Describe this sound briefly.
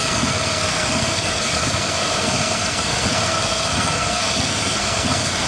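Argo amphibious vehicle's engine running steadily and loudly while the machine sits stuck in deep mud.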